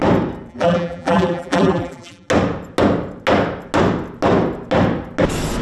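A hammer striking the sheet-steel inner fender seams of a Nissan 240SX, flattening them, about eleven ringing blows at roughly two a second. Near the end the blows stop and a steady hiss starts.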